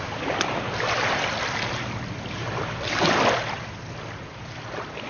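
Small waves washing over shallow gravel and pebbles at the water's edge, coming in soft swells, the loudest about three seconds in.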